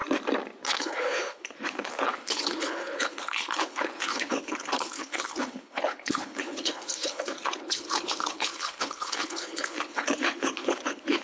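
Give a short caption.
Close-up eating sounds: crunching and wet chewing of spicy stir-fried mala xiang guo with lotus root slices, full of small mouth clicks and smacks.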